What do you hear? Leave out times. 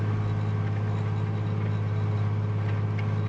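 Case IH 1455 XL tractor's six-cylinder diesel engine running steadily under load while pulling a plough through the soil.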